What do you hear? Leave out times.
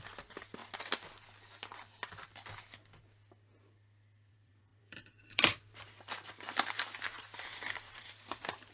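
A brown paper bag being opened and rummaged through, the paper rustling and crinkling, with many sharp clicks and taps from the small bagged plastic parts inside.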